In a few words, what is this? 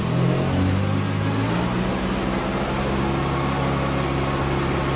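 forklift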